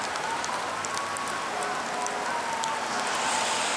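Steady rushing noise of wind and water across an open tidal river, with faint drawn-out calls from a distant flock of birds and scattered light ticks.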